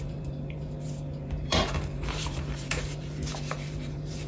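A single sharp clink of a metal spoon against a stainless steel mixing bowl about one and a half seconds in, followed by a few faint ticks and paper rustles as the paper baking forms are handled, over a low steady hum.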